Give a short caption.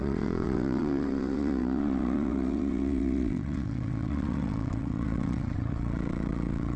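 Dirt bike engine running hard on the throttle.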